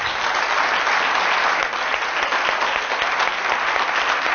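Studio audience applauding: dense, steady clapping that starts abruptly and carries on without letting up.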